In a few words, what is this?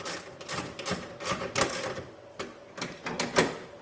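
ratchet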